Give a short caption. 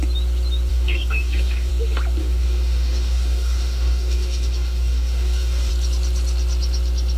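Greater sage-grouse lek recording played through a hall's sound system: faint bird calls and chirps over a steady low hum.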